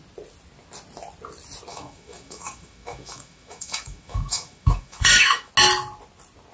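Chewing of a mouthful of salad with faint small mouth clicks, then a knife and fork working on a plate, cutting chicken. Two loud clinks of the cutlery on the plate come a little after five seconds in, the second leaving a short ring.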